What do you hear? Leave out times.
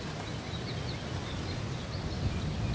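Birds chirping in quick runs of short, high notes, coming and going over a steady low rush of surf.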